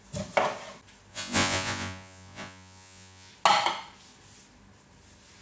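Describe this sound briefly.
Scattered knocks and clatter of a kitchen knife and dishes while salad vegetables are cut and handled.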